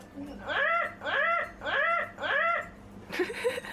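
Dog whining in four short rising-and-falling cries, about two a second, followed by a few sharp clicks near the end.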